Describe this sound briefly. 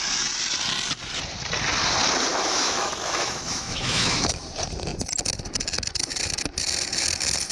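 Snowboard sliding and scraping over icy, hard-packed snow, with wind rushing on the action camera's microphone.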